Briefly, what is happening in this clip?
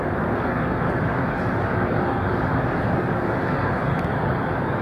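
Steady rumble and hiss of an underground metro station.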